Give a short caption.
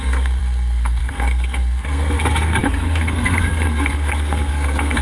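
Off-road vehicle's engine running under changing throttle, a deep rumble that rises and falls, with knocks and rattles from the body jolting on rough ground.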